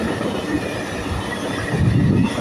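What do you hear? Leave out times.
Diesel-hauled freight train running through a station at speed: a long rake of flat wagons rumbling and rattling over the rails, with a high steady whine from the wheels over the noise.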